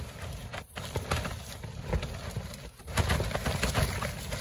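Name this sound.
wind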